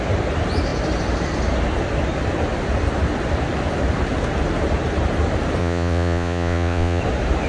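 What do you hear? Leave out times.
Steady rushing of a river flowing close by, an even wash of water noise.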